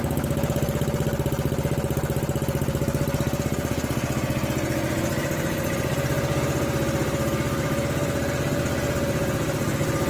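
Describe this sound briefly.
1969 Honda CT90 Trail 90's 89 cc single-cylinder four-stroke engine running steadily at idle on a cold start without choke.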